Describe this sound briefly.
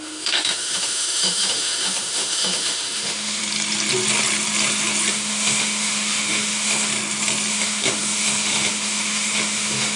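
Diced meat frying in hot oil in a granite-coated pot.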